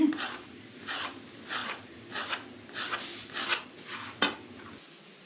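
Hands pressing and rubbing a sheet of dough on a cloth-covered board, making rhythmic swishing strokes a little more than once a second. There is one sharp click near the end.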